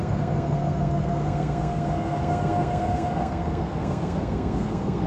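Osaka Metro 22 series subway car running between stations, heard from inside the car. A steady rumble of running noise carries a low hum and a held whine.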